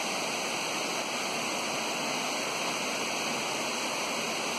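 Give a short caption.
Misol-Ha waterfall's water falling, a steady, unbroken rush of noise.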